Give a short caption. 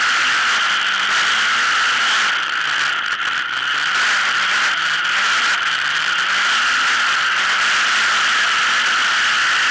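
Autocross buggy's engine at racing speed under a steady rushing noise, its revs rising and falling again and again through the corners.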